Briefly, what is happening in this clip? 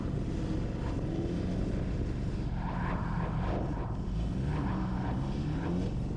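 Honda CB750 K0's air-cooled inline-four through a Delkevic stainless 4-into-1 exhaust with a megaphone silencer, heard from the moving bike. The exhaust note rises and falls repeatedly as the rider accelerates, over a steady rush of wind.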